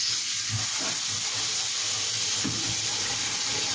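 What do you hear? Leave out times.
Kitchen tap running hard into a stainless steel sink.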